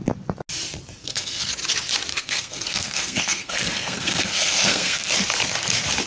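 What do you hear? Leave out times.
Rustling and crinkling of a school backpack being packed.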